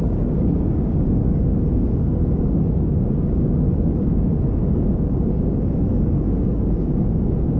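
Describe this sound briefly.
Jet airliner engines and airflow heard from inside the cabin during takeoff. First a steady hum with faint whining tones while taxiing.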